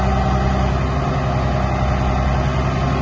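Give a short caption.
Caterpillar 140H motor grader's diesel engine running steadily as the machine moves slowly and turns.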